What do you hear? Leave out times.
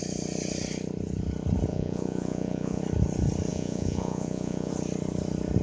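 Garden hose spraying water.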